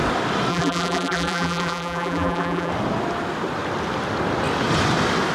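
Sea waves washing onto a sandy beach, mixed with wind: a steady wash of noise that swells a little about four and a half seconds in.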